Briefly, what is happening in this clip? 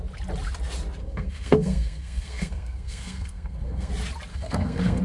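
Water sloshing and splashing in a fishing boat's live-well tank as a large jack mackerel is put in among the fish, with many short wet splashes and clicks over a low, steady rumble.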